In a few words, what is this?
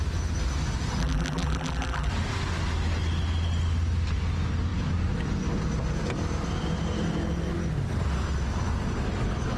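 vehicle engine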